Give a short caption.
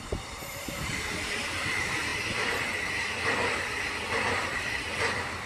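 A PKP Intercity electric multiple-unit train passing close by.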